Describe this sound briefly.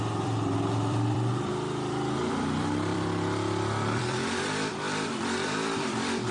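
Lifted square-body Chevrolet pickup's engine revving hard through a burnout.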